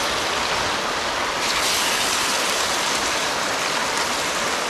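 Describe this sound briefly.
Steady rush of a shallow creek running over rocks.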